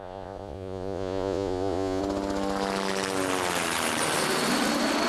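Propeller airplane flying past: a pulsing engine drone that fades in, grows louder, and drops in pitch as it goes by, about three to four seconds in.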